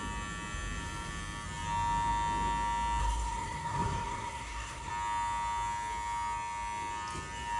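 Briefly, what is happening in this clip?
Cordless hair clipper buzzing steadily as it cuts hair over a comb, the pitch holding even and the buzz swelling slightly as the blade meets the hair.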